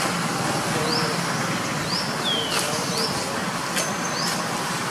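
Outdoor natural ambience with a steady background hiss. A small animal, bird or insect, gives a short high rising chirp about once a second, and one longer falling call comes near the middle.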